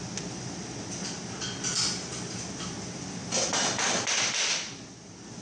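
African grey parrot pecking and biting at a kitchen broom: a single knock about one and a half seconds in, then five sharp knocks in quick succession a little past halfway.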